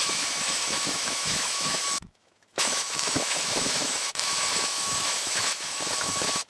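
Dyson cordless handheld vacuum cleaner running, sucking up sand and grit from a car's bare metal floor pan: a steady high whine over a rushing hiss. It cuts off for about half a second around two seconds in, and again just before the end.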